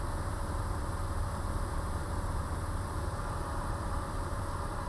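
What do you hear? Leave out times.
Single-engine light aircraft's piston engine and two-blade propeller running steadily in cruise, heard from inside the cockpit as an even low hum with a thin steady tone over it.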